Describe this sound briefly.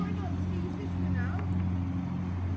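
A steady, low, engine-like hum drones without change, with faint voices in the background.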